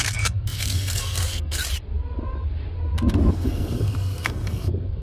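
Analog FPV video-receiver static: bursts of loud hiss that switch on and off abruptly as the drone's radio signal breaks up, four bursts in all, the last and longest ending about a second before the end. A steady low hum runs underneath.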